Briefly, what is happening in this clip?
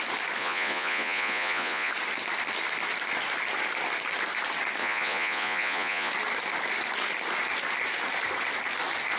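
Audience applauding steadily, many hands clapping at once without a break.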